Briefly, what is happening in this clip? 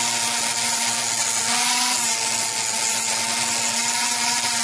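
Corded angle grinder running at high speed and grinding rust off an iron railing, its motor pitch sagging and recovering slightly as it is pressed against the metal, with a hiss of grinding.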